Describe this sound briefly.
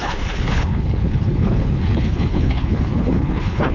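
Wind buffeting the microphone of a camera on a moving gravel bike, a steady low rush.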